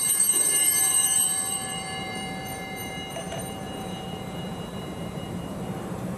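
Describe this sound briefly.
Altar bells ringing at the elevation of the host during the consecration.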